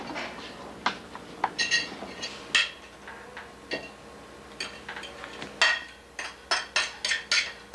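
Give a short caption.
Cutlery clinking and scraping against plates and dishes as people eat, a scatter of irregular clinks, some ringing briefly.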